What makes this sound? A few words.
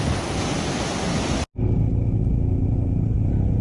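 motorcycle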